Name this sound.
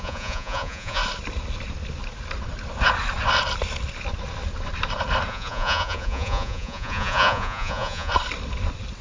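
breathing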